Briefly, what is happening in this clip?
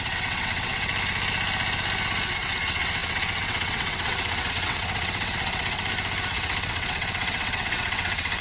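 Small engine of a ride-on wheat reaper running steadily as the machine cuts through standing wheat.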